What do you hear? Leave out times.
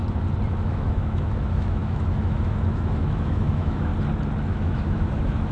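Boat engine idling steadily: an even, low hum.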